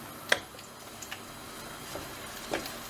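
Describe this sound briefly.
Dry-yufka börek cooking in a wide aluminium pan over a gas burner at full flame, with a steady sizzling hiss.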